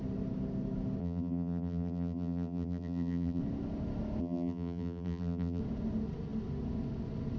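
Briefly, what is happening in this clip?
Subaru Impreza WRX STI's turbocharged flat-four engine and road noise heard from inside the cabin while driving, a steady low drone.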